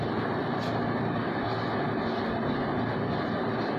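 Steady background hiss with the faint scratch of a marker writing on a whiteboard, and one light tap about a second in.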